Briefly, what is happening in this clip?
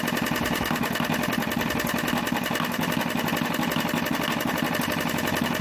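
Retrol 16cc single-cylinder model diesel stationary engine, with mechanical fuel injection and compression ignition, running steadily on pump diesel. Each firing stroke makes a sharp beat in a rapid, even rhythm.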